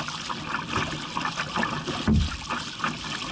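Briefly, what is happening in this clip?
Water lapping and splashing against a kayak's hull on choppy water, a steady wash broken by many small, irregular splashes.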